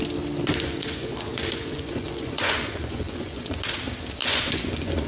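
Log fire crackling: a handful of sharp pops and snaps, about seven, irregularly spaced over a faint hiss.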